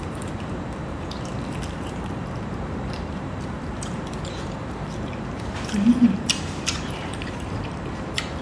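Close mouth sounds of eating fish and rice by hand: soft chewing, wet lip smacks and clicks over a steady low hum. Around six to seven seconds in come a few louder smacks and a brief hummed "mm".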